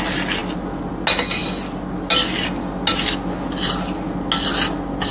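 A spoon stirring thick sweetened condensed milk in a glass mixing bowl, scraping around the bowl with a few sharp clinks of the spoon against the glass.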